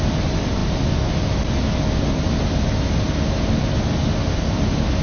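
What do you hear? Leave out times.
Steady drone of farm machinery running, with a constant whining hum.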